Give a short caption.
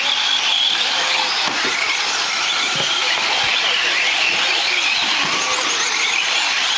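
Several radio-controlled 4WD short course trucks racing on a dirt track: a steady high-pitched motor whine that wavers up and down in pitch as they accelerate and brake, over a hiss of drivetrains and tyres on dirt.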